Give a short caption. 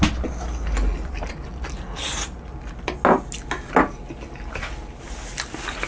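Close-miked chewing of a mouthful of curry and rice: soft wet mouth noises and small clicks.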